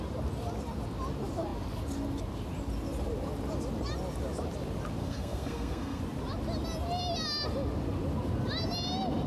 Richmond Green - Sunny, windy and noisy day in Richmond
Pretty noisy environment. Sunday in Richmond on Thames, lots of kids, planes, someone playing an electric guitar not far from me... Although I have a decent, long hair DeadCat, the wind still can be heard.
Sony PCM D100 and a little EQ
Richmond, UK, 22 April